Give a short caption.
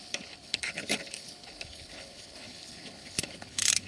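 Small metal parts clinking and tapping as a brake hose's banjo bolt and washers are fitted to a brake caliper.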